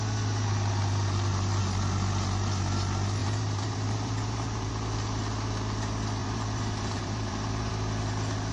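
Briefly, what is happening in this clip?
Diesel tractor engine running steadily under load as it drives a Shaktiman rotary tiller (rotavator) through the soil. The hum is low and even, with small shifts in engine pitch.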